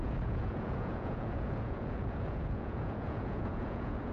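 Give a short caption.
Steady rush of wind across the microphone on a motorcycle riding at speed, with road and engine noise mixed in.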